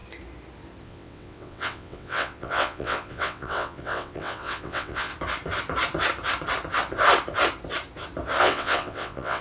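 Paintbrush strokes on stretched canvas: a faint, quick run of short brushing rubs, about three or four a second, as the brush works paint into the petals. It starts about two seconds in and stops just before the end.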